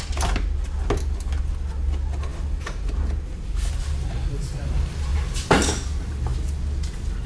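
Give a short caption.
Plastic trunk trim being pulled loose and handled inside a car's trunk: scattered knocks and clicks.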